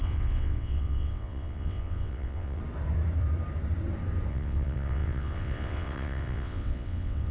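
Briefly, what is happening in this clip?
Street traffic with a vehicle's reversing alarm beeping at an even pace almost the whole time, over a continuous low rumble.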